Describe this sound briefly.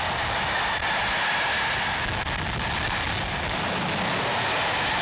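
A long rake of freight hopper wagons rolling past close by at speed: a steady, loud rumble and rattle of wheels on rail, with a steady high ring running through it.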